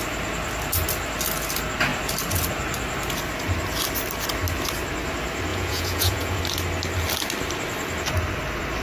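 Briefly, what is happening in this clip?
Hands handling a clear plastic stamp sheet and its plastic packaging: irregular light crinkles and clicks.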